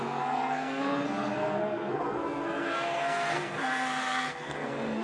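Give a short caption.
Race car engines revving and passing, their pitch gliding up and down.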